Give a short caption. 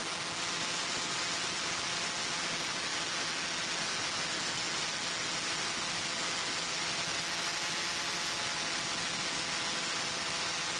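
Multirotor camera drone's motors and propellers running: a steady whirring hum of several pitches that drift slightly up and down together, over an even hiss.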